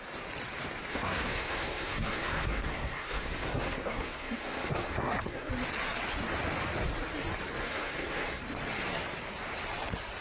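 Tall grass and leaves rustling and brushing against a handheld phone as someone pushes through the bush, with wind buffeting the microphone. There is a loud brush about a second in and a few knocks scattered through.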